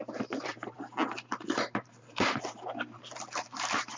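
Cardboard shipping box being handled and pulled open by hand: irregular rustling and scraping of cardboard, with a sharp crack about two seconds in and another knock near the end.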